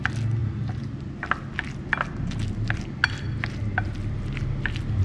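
Wooden chopsticks stirring minced pork and shiitake mushrooms on a ceramic plate: irregular light clicks and taps against the plate, a few with a brief ring, over a low steady hum.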